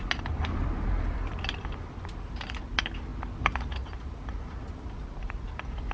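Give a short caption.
Scattered light clicks and taps of metal parts being handled: an angle grinder's aluminium gear housing and a hand grease gun as grease is put into the gearbox.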